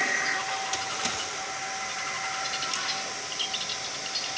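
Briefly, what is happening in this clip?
Indoor shop ambience: indistinct voices over a constant background noise.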